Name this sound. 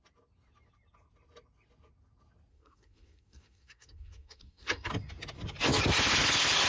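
impact wrench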